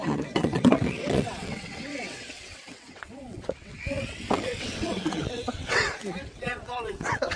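People talking, their words indistinct, with one voice raised higher and louder near the end.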